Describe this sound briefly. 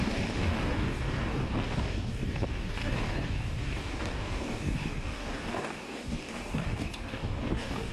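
Wind rushing over a GoPro's microphone and tyres running on a dirt trail during a downhill mountain-bike descent, with frequent knocks and rattles as the bike goes over bumps.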